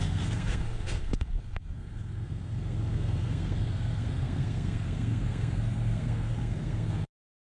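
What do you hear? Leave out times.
1963 Chevrolet C20 pickup's engine running as the truck drives off, a steady low rumble.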